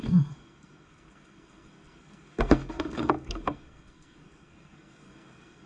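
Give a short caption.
Paint tubes and their caps being handled on a wooden work table.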